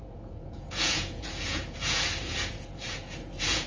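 A hand raking and sweeping through uncooked rice grains in a woven bamboo winnowing tray: a series of short rustling swishes of grain sliding over grain and bamboo, starting about half a second in. The grains are being spread out by hand to pick out leftover unhulled grains.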